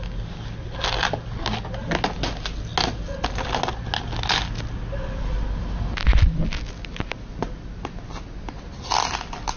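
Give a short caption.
Plastic wrap crinkling.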